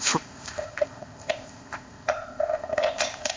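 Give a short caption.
Hand tools clicking and clinking on metal while the flywheel bolts of a Saab B207 engine are tightened, several strikes leaving a short metallic ring.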